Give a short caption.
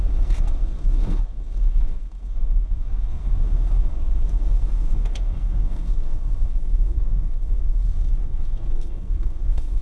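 Steady low rumble of a vehicle driving slowly along a rough, potholed road.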